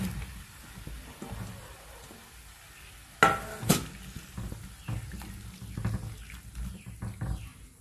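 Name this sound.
cooking pan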